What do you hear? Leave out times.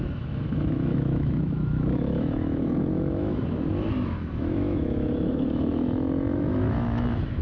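Enduro dirt bike engine being ridden hard, revving up and down through the gears.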